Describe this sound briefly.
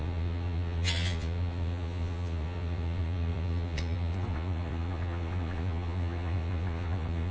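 Soup simmering in an electric hot pot over a steady low hum.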